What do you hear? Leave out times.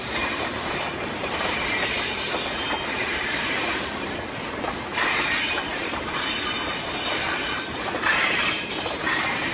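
Freight train cars rolling past on the track.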